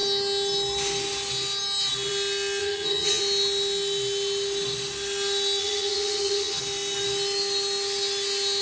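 Spindle of an STM1325 CNC router running with a steady whine while its bit cuts MDF, under a rushing cutting noise. The cutting noise thins briefly near the end.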